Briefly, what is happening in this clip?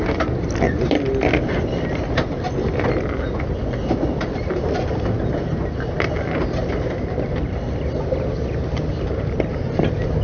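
Steady low outdoor rumble with faint, indistinct voices, and a few sharp clicks and knocks from a small bowfin and pliers being handled on a wooden dock deck.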